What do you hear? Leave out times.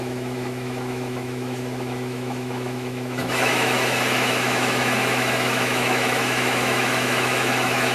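Samsung front-loading washing machine running a wash, its drum turning the clothes with a steady hum and a few faint knocks.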